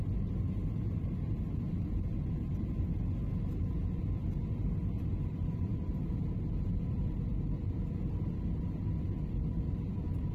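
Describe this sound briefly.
Passenger airliner cabin noise in flight: a steady low rumble of the engines and airflow heard from inside the cabin.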